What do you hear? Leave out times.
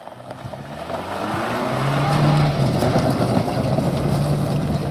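A 2024 Toyota Tacoma TRD Off-Road's engine working under load as the truck climbs a steep hill with a little momentum.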